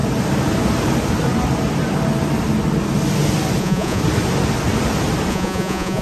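Wind buffeting the microphone on an open ship's deck: a steady low rumble with hiss above it.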